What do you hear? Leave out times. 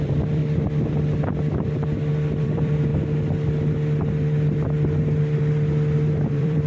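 An engine running steadily at an even speed as a continuous drone, with wind on the microphone.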